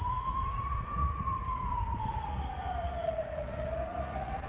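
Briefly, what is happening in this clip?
Emergency vehicle siren wailing.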